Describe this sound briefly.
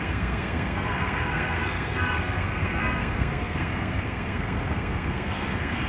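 Steady street traffic noise from vehicles passing on the road.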